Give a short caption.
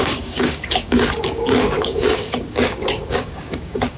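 Close-up eating sounds of a crispy fried chicken wing: the breading crunches in short, irregular bites, with wet chewing in between.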